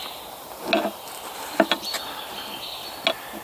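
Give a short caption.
A few light knocks and taps as one axe is laid over another on a wooden plank, wooden handles and steel heads handled against each other and the board.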